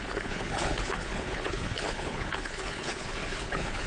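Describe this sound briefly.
Gravel bike rolling over an unpaved trail on wide 650×47c WTB Byway tyres, with frequent small clicks and knocks from the bike and wind on the microphone.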